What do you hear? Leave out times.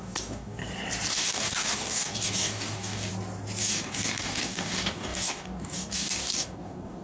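Newspaper pages rustling and crinkling as the paper is handled and turned, in irregular bursts with many small crackles.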